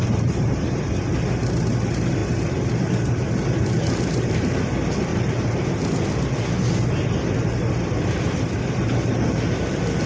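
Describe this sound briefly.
Electric commuter train running at speed, heard from inside the carriage: a steady low rumble of wheels on rail.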